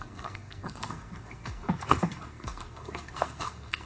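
Close-miked chewing and biting on a chicken wing: irregular wet mouth smacks and small clicks of teeth and lips.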